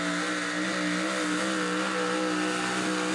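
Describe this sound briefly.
Supercharged engine of a pulling truck running at high revs under full load as it drags a weight sled, its pitch wavering and slowly climbing.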